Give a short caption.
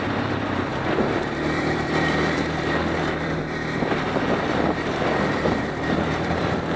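ATV engine running steadily as the quad is ridden along a rough, leaf-covered trail. Its note dips briefly a few times, and there are a couple of sharp knocks from the rough ground.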